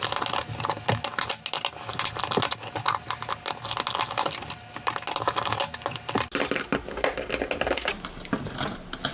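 Dense, irregular run of small metallic clicks and taps as a small screwdriver backs out the screws of a hard drive's platter clamp and the tiny screws are handled on the metal hub.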